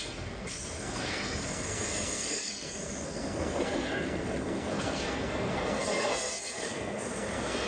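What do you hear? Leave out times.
Double-stack intermodal well cars of a freight train rolling past at speed close by: loud, steady wheel-on-rail rumble with faint thin high tones, and a few brief dips as car ends go by.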